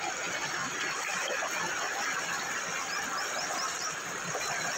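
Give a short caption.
Shallow river water running over rocks and small rapids: a steady rushing of water.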